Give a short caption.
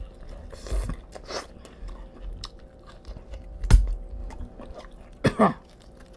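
Eating at a table: spoons and cutlery clinking against ceramic bowls, with chewing and scattered clicks and knocks.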